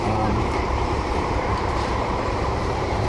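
Steady low rumble of vehicle or road-traffic noise.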